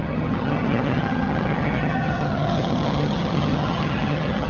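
Racing go-karts with small single-cylinder clone engines running on the track. From about a second in, engine notes glide down and back up as the karts lap, over a steady din.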